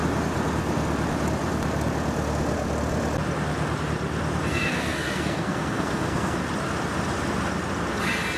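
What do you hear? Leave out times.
Steam traction engine running, driving a sawmill through a long flat belt: a steady mechanical clatter.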